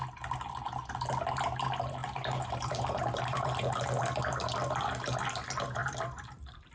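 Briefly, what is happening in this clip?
Water pouring in a thin stream from a small Yixing clay teapot's spout into a glass pitcher.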